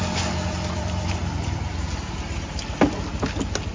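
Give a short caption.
A motor vehicle's engine passing close by.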